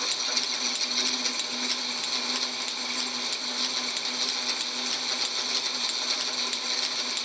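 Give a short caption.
Drill press boring a hole through a thick steel plate.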